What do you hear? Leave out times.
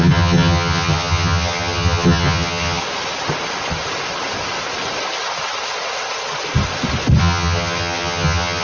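Low, dull knocks of a wooden plank trough being handled and set down on its log supports.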